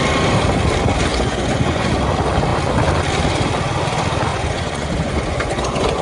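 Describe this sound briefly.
Suzuki Gixxer SF motorcycle engine running at low speed on a rough dirt trail, with scattered knocks and rattles from the bike over the bumps.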